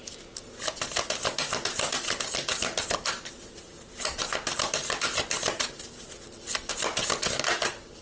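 A deck of tarot cards being shuffled by hand: three bouts of quick, rapid card flicks with short pauses between them.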